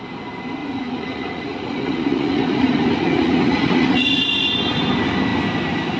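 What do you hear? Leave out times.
SM42 diesel shunting locomotive passing through at speed as a light engine.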